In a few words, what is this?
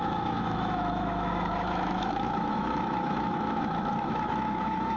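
kart engine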